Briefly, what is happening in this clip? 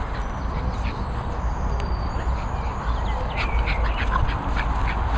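A French Bulldog and a Bichon Frise playing and chasing: short, scattered grunts and snorts from the dogs over a steady low rumble.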